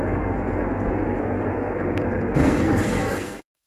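Chicken asado sauce simmering in a pan, a steady hiss. About two and a half seconds in there is a short, louder clatter, then the sound cuts off abruptly.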